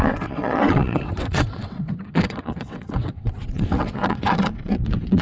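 Scraping and rustling with irregular clicks and knocks as the brake-controller wiring cable is handled and worked up under the plastic dashboard trim.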